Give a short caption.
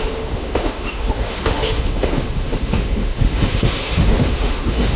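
Passenger train coaches running on the track, heard from an open door of a moving coach: a steady rumble with the wheels clicking over rail joints.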